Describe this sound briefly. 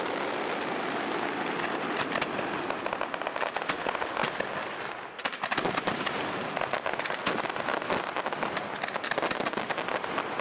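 Daytime fireworks barrage: a dense, continuous rattle of firecracker bangs and crackling aerial bursts.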